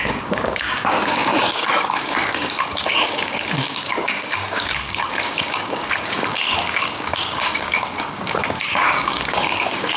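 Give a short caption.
Wet chewing and lip smacking as a person bites into and chews stewed spicy pork knuckle held in the hands: a dense run of smacks with no pause.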